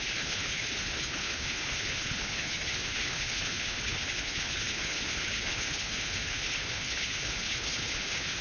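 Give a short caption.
Water cascading down a stepped wall fountain, splashing over its many ledges in a steady, even hiss that is strongest in the high range.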